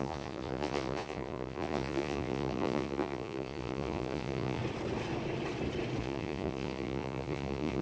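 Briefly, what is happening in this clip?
Thai passenger train running along the track, heard from inside a moving carriage: a steady rumble with the wheels clattering over rail joints.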